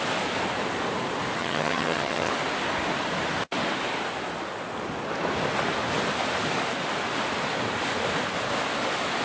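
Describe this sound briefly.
Gentle sea surf: small waves breaking and washing up a sandy beach in a steady, continuous rush.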